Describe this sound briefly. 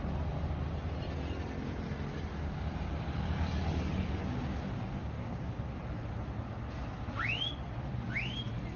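Vintage city buses and road traffic passing, with a steady low engine rumble.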